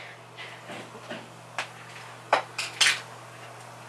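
Small glass plates clinking and knocking as they are picked up and handled, a few sharp clinks in the second half.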